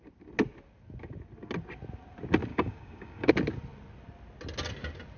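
A small screwdriver prying a plastic dashboard trim cover loose: scattered sharp plastic clicks and snaps, about five, with faint scraping of plastic between them.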